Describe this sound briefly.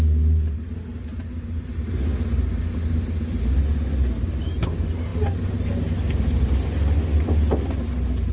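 An off-road 4x4's engine runs under load in low gear with a heavy low rumble, pulling along a rutted mud trail.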